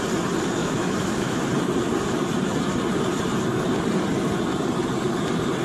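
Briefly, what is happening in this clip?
Gas blowtorch flame burning steadily into a small crucible, melting scrap aluminium for casting.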